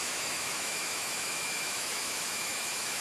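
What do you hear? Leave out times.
Steady flightline machinery noise around a B-52 bomber, edited into several segments.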